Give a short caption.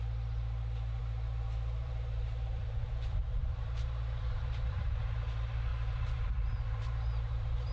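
John Deere four-cylinder turbodiesel engine driving a 1200 gpm irrigation pump at 40–45 psi for a center pivot, heard from nearly a quarter mile away as a steady low drone.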